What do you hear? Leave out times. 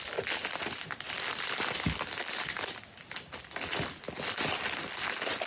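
Plastic courier mailer bag crinkling and rustling as it is cut open with scissors and handled, with small clicks and crackles throughout.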